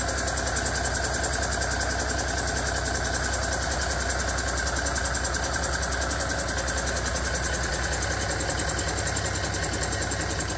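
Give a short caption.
1986 Cummins Small Cam NH/NT 855 14-litre six-cylinder diesel engine idling steadily during its test run.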